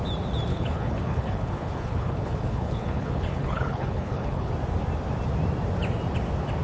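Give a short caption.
Waterfront park ambience: a steady low rumble with scattered short, high bird calls in little runs of notes, a few times.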